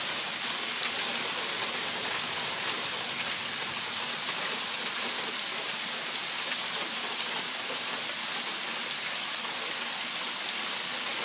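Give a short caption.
Steady heavy rain falling, an even hiss.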